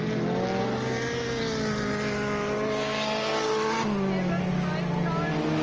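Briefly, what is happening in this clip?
Several small saloon race cars running on a dirt speedway track, engines overlapping and rising and falling in pitch again and again as drivers accelerate and lift off round the laps.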